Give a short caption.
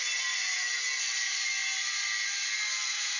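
Power wall chaser cutting a chase into a concrete wall.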